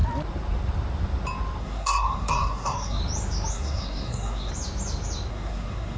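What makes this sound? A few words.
goose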